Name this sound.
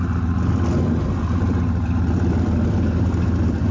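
drag car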